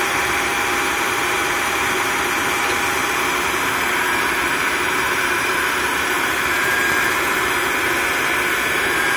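Steady rushing noise with a faint motor tone from a shop vacuum driving wood gas up a homemade gasifier's flare pipe, mixed with the hiss of a propane torch burning at the pipe's mouth.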